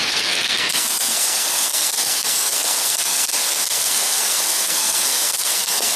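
Rain falling, a steady hiss, with a few sharp clicks of sticks being laid onto a stick shelter frame.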